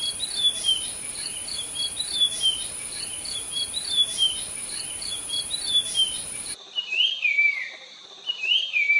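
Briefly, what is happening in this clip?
Puff-throated babbler (Pellorneum ruficeps) singing.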